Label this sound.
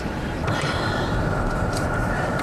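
car engine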